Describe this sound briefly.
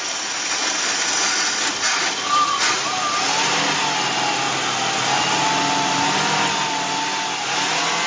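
A 1971 Ford Thunderbird's V8 engine, which has a misfiring cylinder, running with the revs rising and falling.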